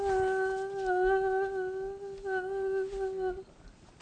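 A voice humming one long, steady note that breaks briefly about two and a half seconds in, resumes, and stops a little before the end.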